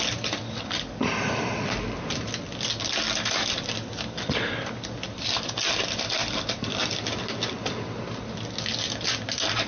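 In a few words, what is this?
foil wrapper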